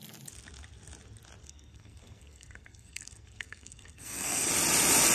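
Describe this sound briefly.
Food sizzling in a frying pan on a small gas canister stove.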